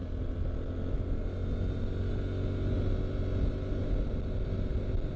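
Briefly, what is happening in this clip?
Honda NC750X parallel-twin engine running steadily while riding, its pitch drifting slowly with small speed changes, under a heavy rumble of wind on the microphone.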